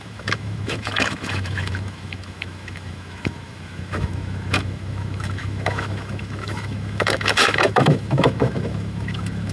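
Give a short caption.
Wire-mesh fish traps being handled and shaken out over a bucket of water: scattered clattering knocks and scrapes.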